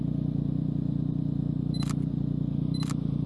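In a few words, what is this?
camera shutter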